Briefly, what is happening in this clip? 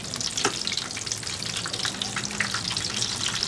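Battered food deep-frying in a large pot of hot oil.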